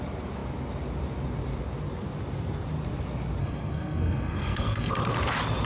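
Steady, high-pitched chorus of night insects. In the last second or so there are clicks and a rustling crunch of movement through dry leaves and undergrowth.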